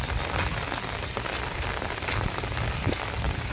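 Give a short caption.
Heavy rain falling, with many sharp drop taps close by over an even hiss and a low rumble underneath.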